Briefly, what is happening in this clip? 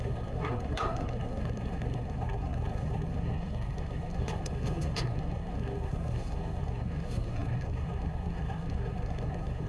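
Kioti CK2610 compact tractor's three-cylinder diesel idling steadily. Scattered sharp metal clinks and clanks come from the three-point hitch as the box blade's top link is turned by hand.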